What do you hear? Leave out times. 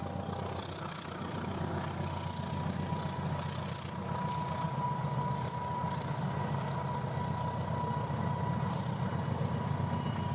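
Diesel locomotive passing under power with a passenger train: a steady deep engine rumble with wheel and rail noise.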